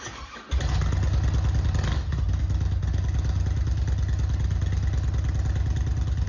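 Motorcycle engine running with a loud, deep, rapidly pulsing rumble, starting about half a second in and holding steady.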